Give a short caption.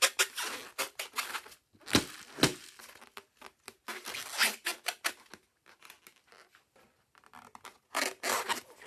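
Hands squeezing and rubbing a filled rubber balloon: irregular bursts of crackling, squeaking rubber and sharp clicks.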